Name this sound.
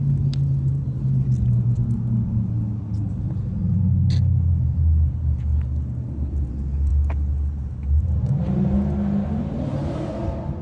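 vehicle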